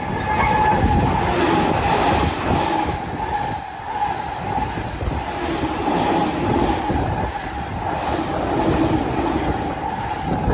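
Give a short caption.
Stainless-steel JR commuter electric train passing through the station at speed without stopping.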